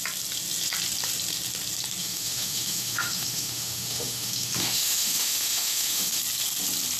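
Chopped onion sizzling in hot oil in a kadhai, stirred with a spatula that clicks and scrapes against the pan. The sizzle grows louder about five seconds in.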